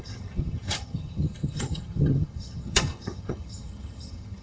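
A few sharp clicks and knocks from hands and parts working on a lawnmower's small engine, over an irregular low rumble in the first half.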